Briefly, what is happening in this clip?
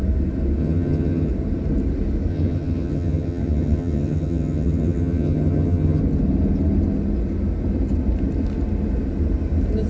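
Steady low road and engine rumble of a car driving along, heard from inside the cabin.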